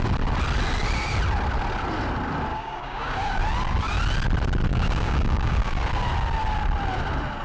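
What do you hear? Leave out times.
Electric drive of a 1/7 Arrma Limitless RC speed-run car, motor mounted mid-chassis, heard from a camera on the car: a whine that rises and falls in pitch as it accelerates and slows, over a steady rush of tyre and wind noise.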